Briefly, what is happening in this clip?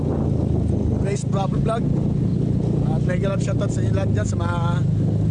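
A man talking over the steady running of a motorcycle engine while riding, with road noise underneath.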